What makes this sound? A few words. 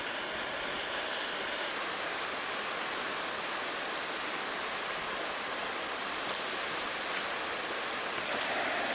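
outdoor ambience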